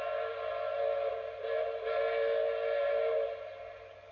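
Train whistle sounding one long blast, a steady chord of several tones that dies away about three and a half seconds in.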